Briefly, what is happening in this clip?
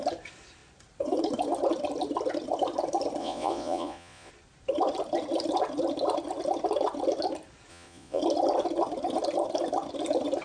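Bubbling from exhaled breath blown through a pipette into red cabbage indicator juice in an Erlenmeyer flask.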